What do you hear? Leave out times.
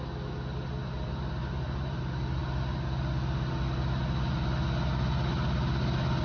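Diesel locomotive engine running with a steady low drone, growing gradually louder between horn blasts.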